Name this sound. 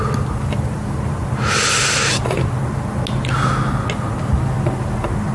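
breathing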